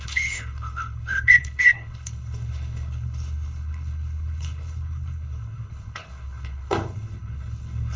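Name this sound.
whistling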